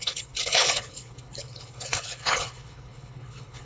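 Clear plastic bag crinkling as a stretchy hat is pulled out of it, in a few short rustling bursts, the loudest about a second and two and a half seconds in.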